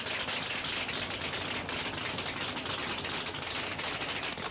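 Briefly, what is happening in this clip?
Nitromethane-fuelled funny car engines (supercharged V8s) running very loud with a rapid, rattling crackle, including during burnouts.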